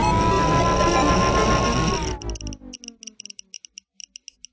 Sound effects > Other mechanisms, engines, machines
A large beam in a laboratory that extracts or scans the DNA of it's target.